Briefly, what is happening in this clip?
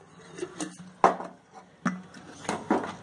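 Metal kitchenware clinking and knocking around a kadhai: about ten sharp, irregular clinks.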